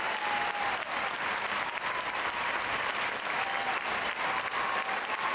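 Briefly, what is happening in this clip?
Audience applauding steadily, with many hands clapping and a few voices calling out over it.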